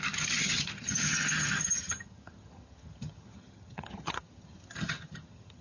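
Toy school bus and plush toys being handled and pushed along a wooden floor: about two seconds of rustling and rattling, then a few scattered clicks.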